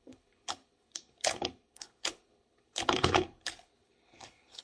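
Beaded clicky slime squeezed and kneaded by hand, giving scattered sharp clicks and crackles, with one longer, louder squelching burst about two and a half seconds in.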